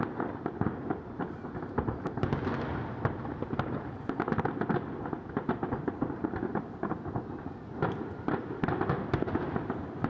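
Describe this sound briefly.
Aerial display fireworks shells bursting in a dense, continuous barrage of bangs and crackling, with no break.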